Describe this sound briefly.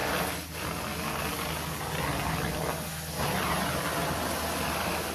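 Carpet-cleaning extraction wand drawn across wet carpet.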